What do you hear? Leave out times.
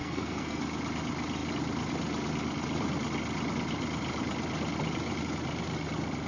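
Diesel engine of a Fenlow 4w-4wDH miniature-railway diesel-hydraulic locomotive idling steadily just after starting up.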